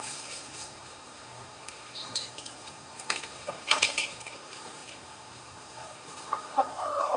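A few light clinks and taps of tea glasses in metal holders being lifted from a table, loudest about three and a half seconds in, then chickens clucking near the end.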